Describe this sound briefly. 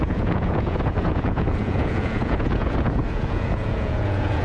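Can-Am Maverick X3 side-by-side running along a dirt trail, its turbocharged three-cylinder engine droning steadily under wind buffeting the microphone.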